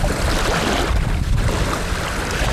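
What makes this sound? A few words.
waves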